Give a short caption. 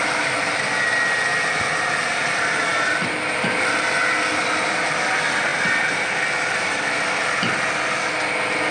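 Large band saw running and cutting lengthwise through a slab of sheesham (Indian rosewood).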